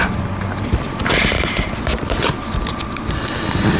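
Cardboard and plastic packaging being picked at and pulled open by hand: scattered crinkles, scrapes and small tearing sounds.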